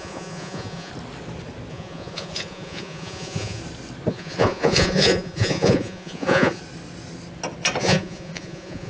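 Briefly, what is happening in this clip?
Metal clanks and rattles from hands-on work at a pickup truck's rear trailer hitch, coming in several short clusters with pauses between.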